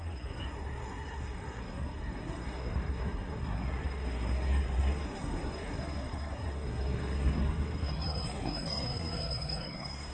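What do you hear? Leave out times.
Outdoor street ambience.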